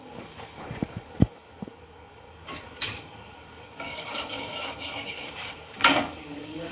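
Kitchen utensils knocking and scraping against a pan while a roti cooks on a tawa: a few sharp knocks about a second in, a scraping stretch, then a louder clatter with a short ring near the end.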